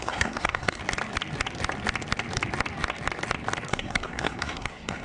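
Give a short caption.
Audience applauding: many hands clapping in a dense, uneven patter.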